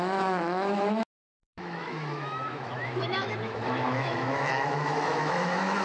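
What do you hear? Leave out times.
Rally car engines at high revs.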